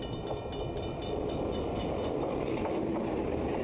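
Diesel shunting locomotive and its train of flat wagons rumbling past close by, wheels clattering on the rails, the rumble growing louder about one and a half seconds in. A level-crossing bell rings rapidly at first and fades out.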